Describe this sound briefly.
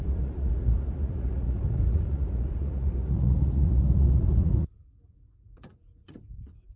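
Steady low rumble of a road vehicle on the move.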